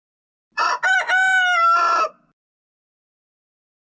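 A rooster crowing once, about half a second in: a few short clipped notes run into one long held note that dips slightly at the end.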